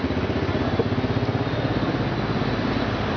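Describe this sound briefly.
Metro train's electric traction motors whining as the train slows, the whine falling steadily in pitch.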